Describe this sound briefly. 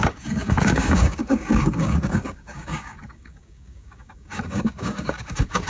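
Crinkling and rustling of a folded paper letter handled in gloved hands, in two stretches with a short pause between them.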